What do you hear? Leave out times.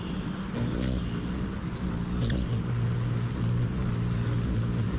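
Ruby-throated hummingbird hovering at a feeder, its wingbeats making a steady low hum.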